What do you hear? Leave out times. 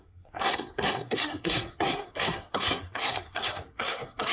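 Socket ratchet wrench clicking as it tightens a nut on a 3/8-inch bolt through a wooden 2x4 leg.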